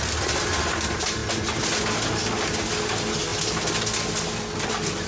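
Ground shaking in a great earthquake: a steady low rumble with continual rattling and clattering throughout.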